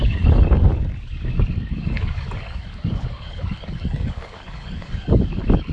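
Wind buffeting the microphone in uneven gusts, with a few brief knocks from handling the spinning rod and reel while a fish is reeled in.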